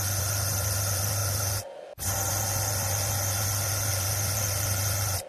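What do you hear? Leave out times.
Myford lathe running steadily while it turns down a metal shaft.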